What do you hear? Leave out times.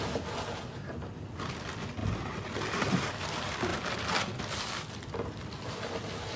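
Clear plastic bag of prefilled heparin flush syringes crinkling and rustling as it is handled and emptied, with irregular small plastic clicks as the syringes are put away in plastic drawers.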